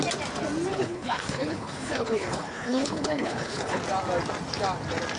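Several people's voices overlapping, talking and calling out without clear words. There is a single sharp knock just after the start.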